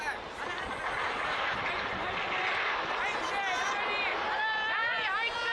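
A steady, loud rushing noise of the tsunami flood surging inland. From about halfway through, people's voices call out over it.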